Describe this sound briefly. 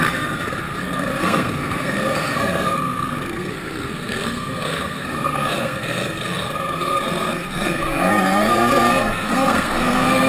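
Motocross dirt bike engines heard from a bike-mounted camera.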